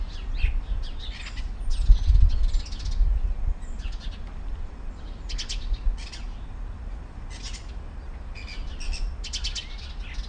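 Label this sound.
bird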